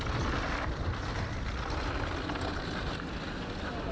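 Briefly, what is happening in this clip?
Wind rushing over an action camera's microphone together with the rumble of a Haibike Dwnhll 8.0 downhill mountain bike rolling fast over a dry gravel dirt track.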